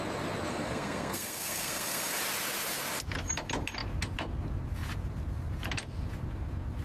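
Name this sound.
machinery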